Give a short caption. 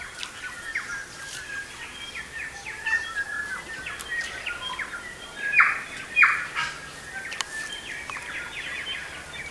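Forest birdsong from several native New Zealand birds: a scattered mix of short chirps, whistles and calls overlapping one another.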